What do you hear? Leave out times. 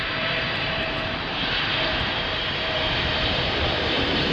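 Boeing 777-300ER's twin GE90 turbofan engines heard from the ground as the airliner flies low on approach to land: a steady jet roar that grows slightly louder as the plane nears.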